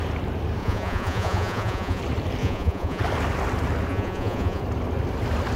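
Small waves lapping and washing over a shingle beach, swelling up every second or two, over a steady low rumble of wind on the microphone.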